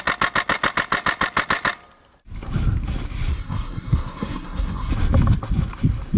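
Airsoft rifle firing on full auto, a rapid, even string of sharp pops about eight a second that stops about two seconds in. Then low rumbling and thuds of a moving player and wind on the microphone.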